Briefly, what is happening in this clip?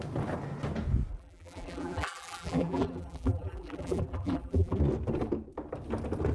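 Wooden dresser on furniture dollies being rolled across a hard floor and shoved back against the wall.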